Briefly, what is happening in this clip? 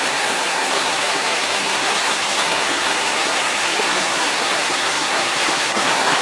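Shallow rocky stream rushing and burbling over stones.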